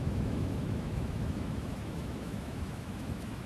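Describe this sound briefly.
Steady rain falling, with thunder.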